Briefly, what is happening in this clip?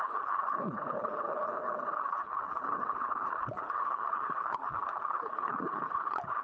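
Underwater sound heard through a submerged camera: a steady muffled hiss, with scattered sharp clicks and a few short bubbling gurgles.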